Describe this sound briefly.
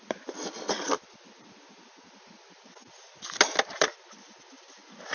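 Plastic videocassette being handled and slid onto a shelf.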